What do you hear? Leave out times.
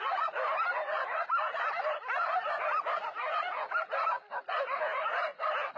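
A pack of hunting dogs barking and yelping in a constant, overlapping din, baying a cornered wild boar.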